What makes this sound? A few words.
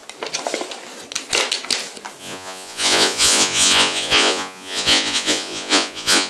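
dog puzzle toy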